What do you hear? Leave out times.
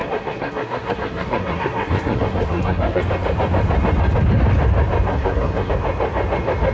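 Freight train's steel wheels clicking rapidly and evenly over the rails.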